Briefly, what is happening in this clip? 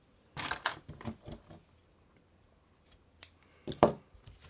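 Soft rustling of yarn being worked through stitches with a crochet hook.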